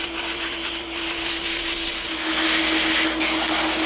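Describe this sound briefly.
Hand sanding a wooden kayak paddle blade: an abrasive pad rubbed back and forth over the blade's surface in uneven scratchy strokes, with a steady hum underneath.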